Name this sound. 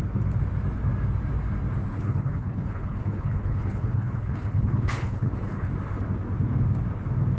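background rumble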